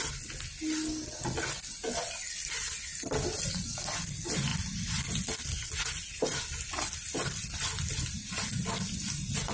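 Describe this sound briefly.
Whole spices, chana dal, garlic and curry leaves roasting in oil in a black iron kadai on a low flame, sizzling with a steady hiss and many small crackles: the masala has started to crackle as it roasts.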